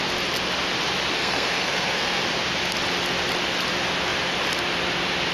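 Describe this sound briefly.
Steady hiss of ocean surf breaking and washing up the beach.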